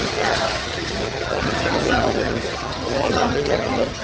Domabahce Palace Istanbul - Dolmabahce Palace Istanbul
entrance of dolmabahce palace, may 2003: visitors talk and put on plastic overshoes. - project: "hasenbrot - a private sound diary"
Dolmabahçe Caddesi, Beşiktaş/Istanbul Province, Turkey